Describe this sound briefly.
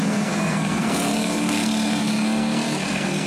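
Several small go-kart engines running together in a race, their pitch rising and falling as the karts go round the track.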